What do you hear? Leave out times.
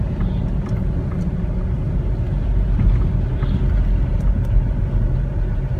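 Steady low rumble of a car driving, heard from inside the cabin.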